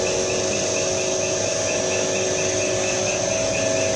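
Common-rail diesel test bench running, its drive turning a Rubicon diesel's supply pump under test: a steady machine hum with a faint, regular tick about four times a second.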